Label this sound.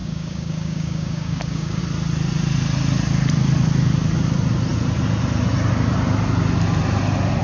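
vehicle engine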